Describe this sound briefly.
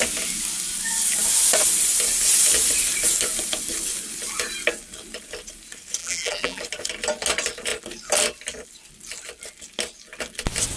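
Hot water poured into wheat flour roasted in ghee in a kadai, hissing and sizzling as it hits the hot ghee, starting suddenly and fading.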